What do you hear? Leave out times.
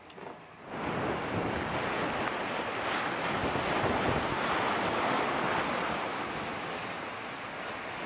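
Rough waves breaking and washing up a sand beach, with wind buffeting the microphone; the loud rush of surf swells and eases.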